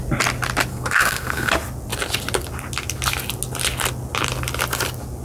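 Chocolate bar wrapper crinkling as it is handled: a run of sharp, irregular crackles, loudest just after the start, that stops about four and a half seconds in.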